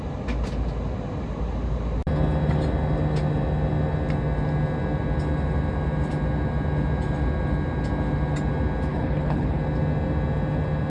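Steady cabin noise of an Airbus A320 in its climb: engine drone and rushing airflow. About two seconds in, it changes abruptly to a steadier engine hum with several clear held tones.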